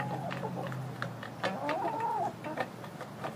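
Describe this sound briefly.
Laying hens clucking off and on in short, wavering calls, with scattered sharp clicks.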